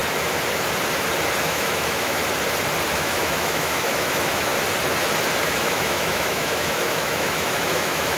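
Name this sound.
rain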